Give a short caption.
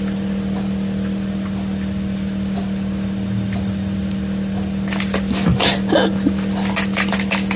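A steady low electrical hum.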